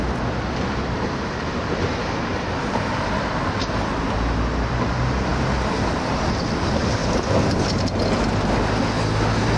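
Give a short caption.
Steady rumble of city street traffic.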